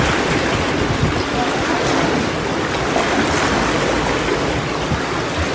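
Small lake waves lapping and washing against shoreline rocks, a faint, steady wash of water.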